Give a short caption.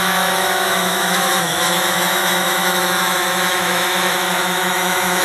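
Quadcopter camera drone's four motors and propellers buzzing steadily with several pitched tones as it lifts off and hovers.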